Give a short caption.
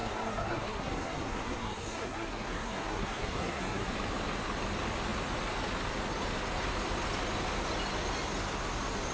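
Busy city street traffic.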